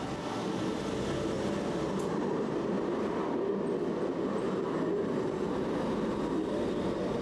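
Long articulated tram passing close by, its wheels running steadily along street-embedded rails.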